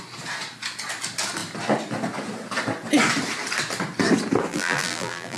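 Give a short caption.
A dog vocalizing during excited play, amid a steady run of scuffling sounds.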